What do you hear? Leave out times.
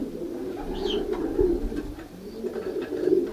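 Young racing pigeons cooing together in a loft, many birds overlapping in a continuous low cooing.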